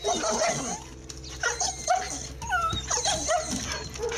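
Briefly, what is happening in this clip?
Staffordshire Bull Terrier barking excitedly.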